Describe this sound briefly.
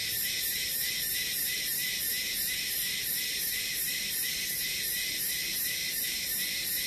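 Chorus of tropical forest insects buzzing steadily at a high pitch.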